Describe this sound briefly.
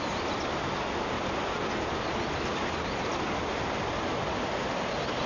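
Steady, even rushing of a mountain river in the valley.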